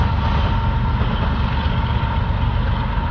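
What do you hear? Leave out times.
A BNSF freight train's rear distributed-power locomotives running away into the distance: a steady low rumble with a thin steady whine above it, slowly fading.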